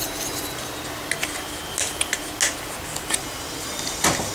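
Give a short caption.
Scattered light clicks and taps of a plastic Play-Doh tub and its lid being handled.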